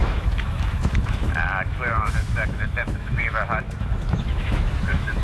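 Wind buffeting the microphone in a steady low rumble, with a high, wavering call heard twice, once in the middle and again near the end.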